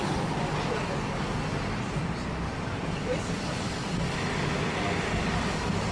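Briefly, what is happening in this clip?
Street ambience: a steady hum of road traffic with a low rumble, and faint voices of passers-by.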